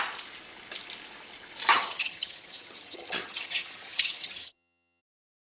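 Metal garlic press being worked over a bowl: a few short clinking, scraping strokes as garlic is loaded and squeezed. The sound cuts off abruptly near the end.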